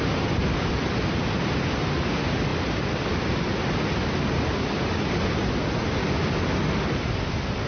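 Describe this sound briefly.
Athabasca Falls: the Athabasca River pouring over the falls and through the gorge, a loud, steady rush of white water.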